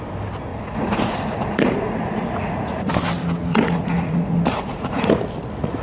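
Three sharp smacks about two seconds apart, the third softer: softballs thrown to a crouching catcher striking her catching gear.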